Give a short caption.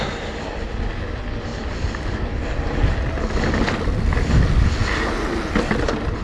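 Wind buffeting the microphone over the rumble of a downhill mountain bike running fast over rough trail, with a few sharp knocks from the bike as it hits bumps.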